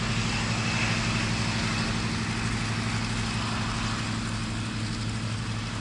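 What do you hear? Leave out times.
Douglas C-47 Skytrain's twin Pratt & Whitney R-1830 radial engines running at low taxiing power as the aircraft taxis past.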